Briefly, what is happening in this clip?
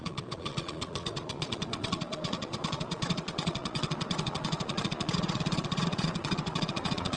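Polly Trojan 5-inch gauge coal-fired miniature steam locomotive, fitted with a Kordina exhaust, running with a train of coaches: rapid exhaust beats and wheels on the rails, with the microphone riding just behind the engine.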